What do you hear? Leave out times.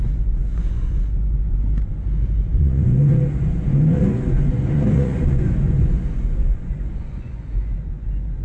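Ford Mustang GT's 5.0-litre V8, heard from inside the cabin, idling steadily.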